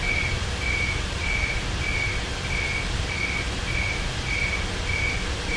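A cricket chirping faintly in an even rhythm, a little under two short high chirps a second, over a faint steady hum.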